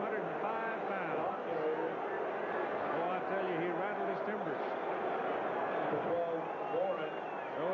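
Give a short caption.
Stadium crowd noise: a steady, dense din of many voices through a TV broadcast mix.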